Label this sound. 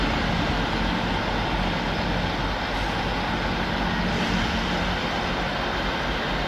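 diesel train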